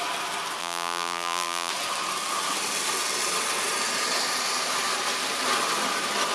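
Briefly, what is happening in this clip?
Model railway train running on the track: the locomotive's electric motor whines steadily, with the wagons' wheels rattling and clicking along the rails.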